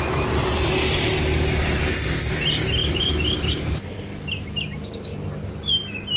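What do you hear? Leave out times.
Long-tailed shrike nestlings begging in the nest: a string of short, high chirps, many falling in pitch, some coming in quick runs of four or five, over a low steady hum.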